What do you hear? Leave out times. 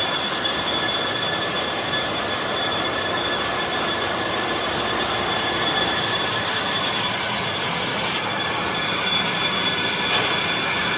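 Bench brake lathe spinning a brake rotor while its face is resurfaced, a steady metallic hiss with a high ringing squeal from the rotor.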